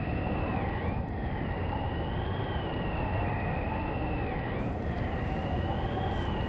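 Storm wind blowing steadily, with a deep rumble and a high, slowly wavering howl above it.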